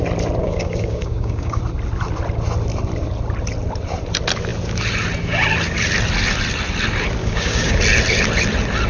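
Spinning reel being cranked steadily to retrieve a lure, over a low rumble of wind on the microphone, with a couple of sharp clicks partway through.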